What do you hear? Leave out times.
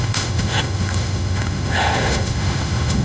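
Sticks and dry leaves rustling and clicking as they are handled and pushed into the ground around a trap.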